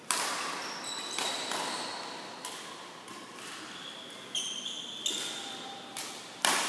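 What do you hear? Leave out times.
Badminton rally.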